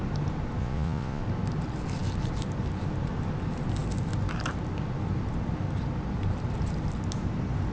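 Fillet knife slicing the soft, rubbery shell off a molting lobster tail on a wooden cutting board, with small scattered clicks of blade and shell, over a steady low rumble.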